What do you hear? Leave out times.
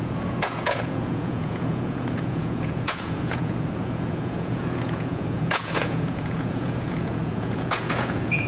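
Store goods dropping one after another onto a hard floor: a lint roller, a small box, plastic cups and a magazine hitting it in about ten sharp clacks and thumps, some in quick pairs.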